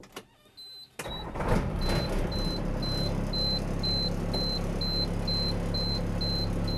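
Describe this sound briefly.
Scattered knocks and clatter.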